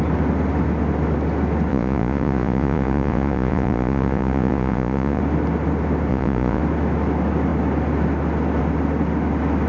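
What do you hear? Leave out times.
Steady in-flight cabin noise of an Airbus A319-111, heard inside the cabin: an even drone of its CFM56-5B5 jet engines and airflow over the fuselage, with a steady low hum underneath.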